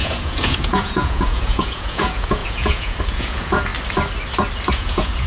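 A mason's steel trowel tapping and scraping on concrete blocks and fresh mortar while setting blocks: a run of short, irregular knocks, some with a brief metallic ring, about two or three a second.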